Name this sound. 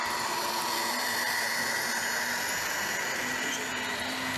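model train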